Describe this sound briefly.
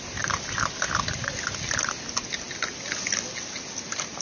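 Puppies crunching and chewing dry kibble: irregular crisp crunches that come in bunches.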